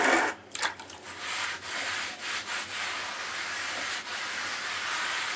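A rag rubbing and scrubbing over wet mortar and the concrete floor around a new basement floor drain, a steady rasping rub from about one and a half seconds in. A short, louder scuffle of the rag being handled comes at the very start.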